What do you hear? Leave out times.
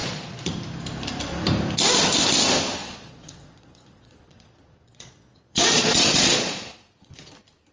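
Workshop tool noise from a car brake-pad job.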